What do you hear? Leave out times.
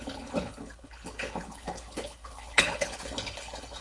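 Water running from a kitchen tap while a utensil is rinsed at the sink, with repeated knocks and clatters of kitchenware against the sink.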